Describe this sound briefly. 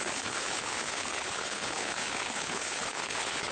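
Steady rain falling on the surface of a pool of water.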